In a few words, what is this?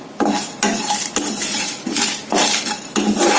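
spatula stirring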